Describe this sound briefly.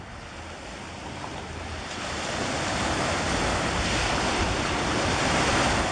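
Small sea waves breaking on a pebble beach and washing up the shore.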